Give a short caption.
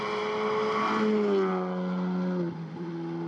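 Rally cars at full throttle on a gravel stage, one after another: each engine revs high, drops in pitch at lifts and gear changes, and rises again as the car passes close by.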